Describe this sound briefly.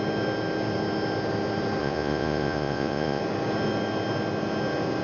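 Hughes 500 helicopter's turbine engine and rotor heard from inside the cockpit, running steadily: a constant whine made of several fixed tones over a dense rushing noise.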